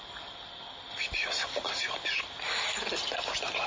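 People whispering to each other in hushed, breathy voices, starting about a second in.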